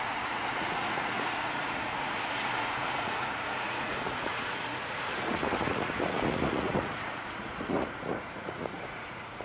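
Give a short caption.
Passing road traffic.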